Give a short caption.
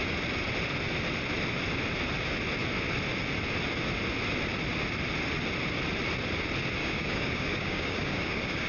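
Helicopter in flight: steady, even engine and rotor noise mixed with wind rushing over the microphone.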